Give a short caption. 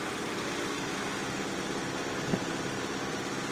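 Off-road challenge vehicle's engine running under load as it works through deep mud.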